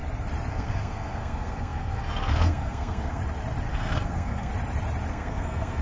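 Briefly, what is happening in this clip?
Diesel engines of Kirovets K-701 tractors idling, a steady low rumble.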